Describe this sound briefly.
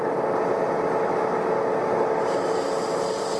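TOS SN63B lathe running with a steady whine while an indexable insert chamfers the outer edge of a metal wheel hub.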